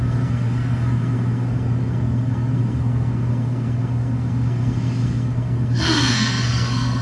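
A steady low hum, with one deep breathy exhale, a sigh that falls in pitch, starting about five and a half seconds in and lasting about two seconds.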